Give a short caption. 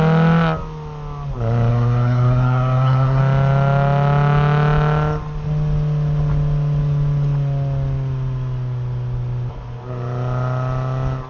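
Alfa Romeo 147 Twin Spark four-cylinder engine through a FORCE-G aftermarket exhaust. The engine note holds steady.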